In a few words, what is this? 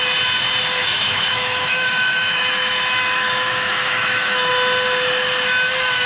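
router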